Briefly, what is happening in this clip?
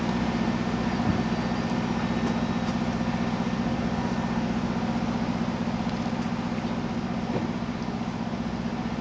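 Tour boat's engine running steadily, a low even hum.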